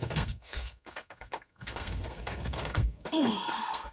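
Handling noise: irregular rustles and light clicks as the camera is moved about over the bassinet.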